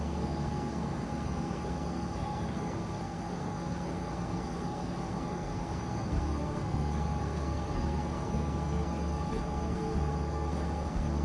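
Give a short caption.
Rubasse near-infrared drum coffee roaster running empty while it preheats and holds at its charge temperature: a steady mechanical hum with a constant hiss of air.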